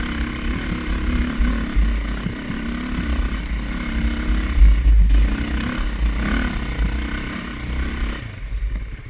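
Dirt bike engine revving up and down under load on a rough climb, with heavy low rumble and knocks and rattles from the bike bouncing over the ground. Near the end the engine eases off and the sound grows quieter.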